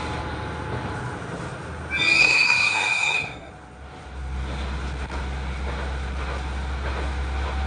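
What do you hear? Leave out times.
KiHa 110 diesel railcar running, a steady low engine drone under rail and wheel noise.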